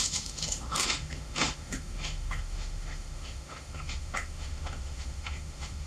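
A crunchy bite into a piece of sourdough toast right at the start, followed by quiet chewing: a run of faint, crisp crunches in the mouth.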